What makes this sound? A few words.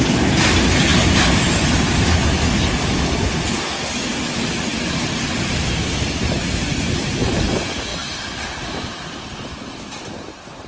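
freight train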